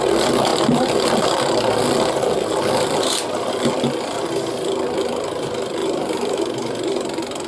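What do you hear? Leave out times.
Two Beyblade Burst spinning tops, Z Achilles and Winning Valkyrie, whirring steadily as they spin in a plastic stadium.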